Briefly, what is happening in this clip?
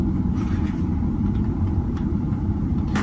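A few short rustles and light clicks of cosmetic packaging being handled, over a steady low room hum.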